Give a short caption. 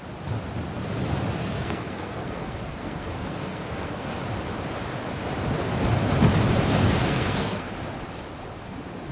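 Ocean surf.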